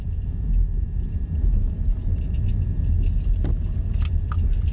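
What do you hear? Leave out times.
Low, steady rumble of a car heard from inside the cabin.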